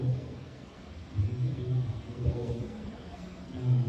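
A man's voice preaching, in short phrases with a brief pause about a second in; the words are not clear.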